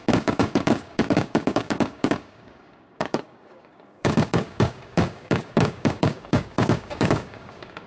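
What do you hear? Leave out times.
Daytime fireworks.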